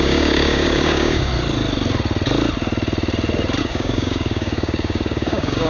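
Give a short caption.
Off-road dirt bike engine running on a rough forest trail, its revs rising and falling as the rider works the throttle, with a steady rumble of wind and knocks on the helmet-mounted microphone.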